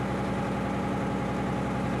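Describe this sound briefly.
Popopo riverboat's single-cylinder inboard diesel engine running steadily under way, a loud, even putter that does not change pace.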